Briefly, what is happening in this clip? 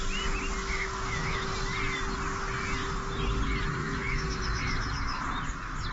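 Small birds chirping and singing over a steady low rumble of wind on the microphone.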